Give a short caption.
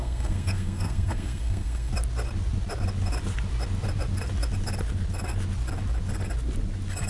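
Glass dip pen nib scratching faintly across paper as a word is written in short strokes.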